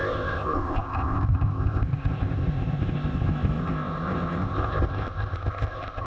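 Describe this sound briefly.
Onboard sound of a TaG Senior racing kart's 125cc two-stroke engine at racing speed. Its pitch climbs as it accelerates and drops away several times as it slows for corners.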